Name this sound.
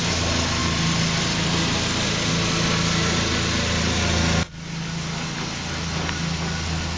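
ride-on mower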